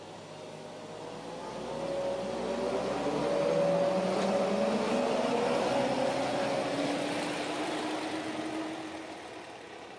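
Yellow Rhaetian Railway track-maintenance rail tractor with a loading crane driving past on the track, its engine running steadily. It grows louder to a peak around the middle and fades away as it moves off.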